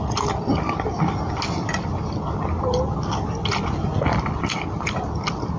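Close-up chewing of a mouthful of rice and spicy fish curry eaten by hand, with many short mouth clicks scattered throughout.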